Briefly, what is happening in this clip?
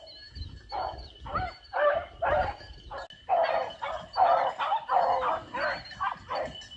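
A pack of beagles baying on a running rabbit, a dense, overlapping string of barks and howls from several hounds.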